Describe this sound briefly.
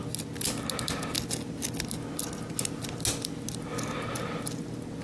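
Hook pick and tension wrench working the pins of a New-Set 90mm brass block padlock, single pin picking: scattered small metallic clicks and ticks.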